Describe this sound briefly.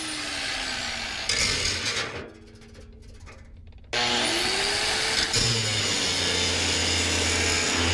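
Electric angle grinder with a cut-off wheel cutting the steel of a semi-truck's muffler heat shield.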